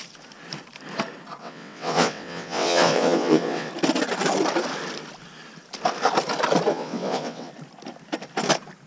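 DeWalt 20-volt cordless drill driving an ice auger, the blade grinding and scraping through lake ice and throwing up shavings. It runs in two spells, about one and a half seconds in and again about five and a half seconds in, each a few seconds long.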